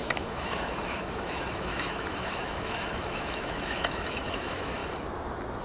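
Spinning reel being wound to take up line, a faint steady whir with a few light clicks that drops out briefly about five seconds in, over a low steady rumble.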